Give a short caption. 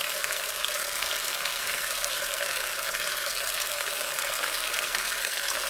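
Steady rain falling, an even hiss with a fine patter of drops, picked up by a trail camera's small built-in microphone and played back at double speed.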